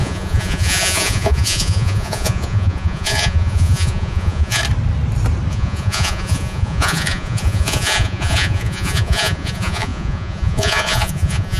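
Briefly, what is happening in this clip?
Irregular clinks and clicks of small hard objects being handled and knocking together, over a steady low rumble.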